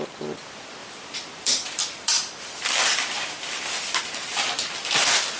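A greyhound tearing magazine paper with its teeth: a run of sharp rips and crinkling, the loudest about five seconds in. A short low hum comes first, in the opening second.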